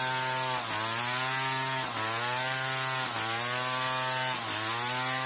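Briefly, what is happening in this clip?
Large two-stroke chainsaw ripping lengthwise through a squared pelawi timber under load.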